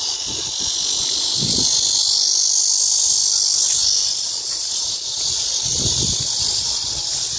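Steady, high-pitched chorus of insects in grass, swelling in the middle, with wind gusts buffeting the microphone twice.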